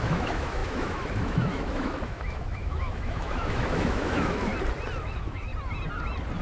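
A flock of birds calling overhead, many short rising and falling calls overlapping, busiest in the second half, over a steady wash of surf and wind noise.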